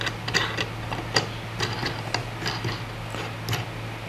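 Small, irregular clicks and ticks of a metal nut being turned by hand onto a threaded bolt at the pivot of a wooden lever, over a steady low hum.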